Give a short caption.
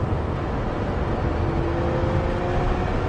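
Mazda RX-8's twin-rotor Renesis rotary engine accelerating on a stock muffler, its note climbing in three long rising pulls with a drop in pitch between each as it shifts up.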